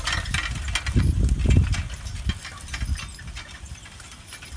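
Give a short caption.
Horse-drawn harrow and forecart rattling and jangling as a team of draft horses pulls it over pasture, with chains and metal parts clinking.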